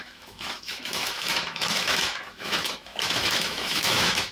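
Hands rummaging through bagged and packaged items, a run of rustling, crinkling and clicking in bursts, loudest near the end.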